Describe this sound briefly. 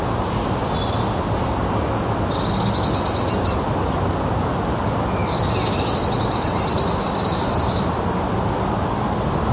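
Garden ambience over a steady low rumble.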